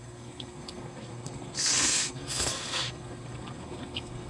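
Spaghetti noodles slurped into the mouth: two short, loud slurps about two seconds in, the second a little shorter.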